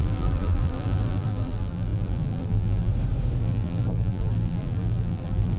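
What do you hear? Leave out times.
A ferry's diesel engine droning steadily under way, heard on the open deck over wind on the microphone and the rush of the wake.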